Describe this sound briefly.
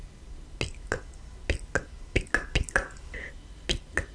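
Close-miked ASMR mouth sounds.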